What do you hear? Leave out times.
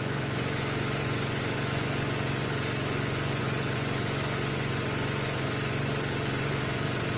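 Motor-driven meat grinding machine running steadily while meat is fed into it: a constant low mechanical hum.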